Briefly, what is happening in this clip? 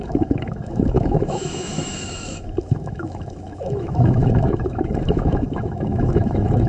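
Scuba diver breathing through a regulator underwater.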